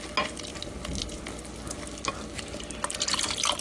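Silicone whisk stirring a wet flour-and-water batter in a glass bowl, a faint sloshing, with one sharp click about half a second in and a few small ticks later.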